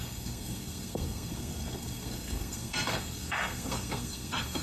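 Utensil scraping and knocking against a frying pan as diced potato, radish and onion hash browns are stirred and flipped, with a few sharp scrapes in the second half over a faint sizzle of the bacon grease.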